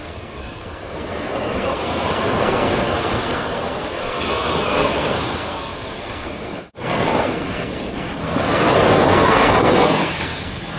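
Waves washing in at the water's edge, swelling and fading every few seconds, with wind on the microphone. The sound cuts out briefly about six and a half seconds in.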